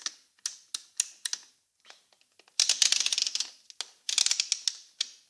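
Program selector dial of a Miele W715 washing machine being turned, its detents clicking: single clicks a few times a second at first, then two quick rattling runs of clicks about three and about four and a half seconds in.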